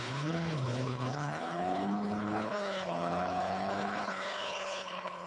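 Rally car engine revving hard as the car accelerates away through the gears: the pitch climbs and drops sharply at a gear change about two and a half seconds in, then climbs again and drops at another shift a second and a half later.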